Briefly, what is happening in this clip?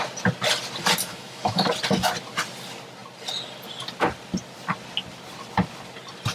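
Paper towels pulled from a roll and a cloth rubbed against a bathtub wall: scattered short rustles, taps and squeaks.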